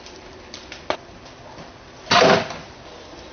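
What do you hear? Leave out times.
A run of cooking sounds from a large turkey being fried and carved.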